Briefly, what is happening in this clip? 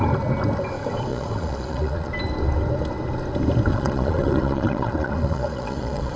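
Underwater sound on a scuba dive: a steady rush of water noise.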